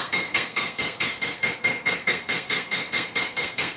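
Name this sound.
hammer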